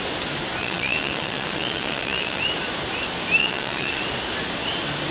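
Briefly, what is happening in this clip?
Steady rain drumming on an old tin roof, under a chorus of Puerto Rican coquí frogs giving many short rising chirps, with a few nearer calls standing out louder.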